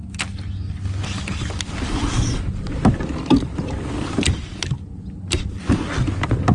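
Pedal-drive fishing kayak under way: the pedal drive clicks and creaks roughly once a second with the pedal strokes, over a soft wash of water.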